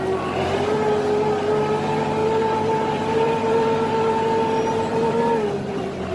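Tractor engine running steadily, heard close up from the driver's seat as it pulls a harrow through the field. Its note dips about two-thirds of the way in, then picks back up near the end.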